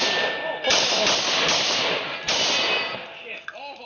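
Rapid shotgun fire: about five shots at an uneven, fast pace, with steel targets clanging as they are hit and a brief ringing tone near the end.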